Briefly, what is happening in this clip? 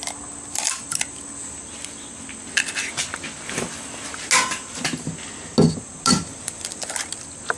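Eggs being cracked on the rim of a ceramic mixing bowl: a handful of sharp cracks and taps spread through.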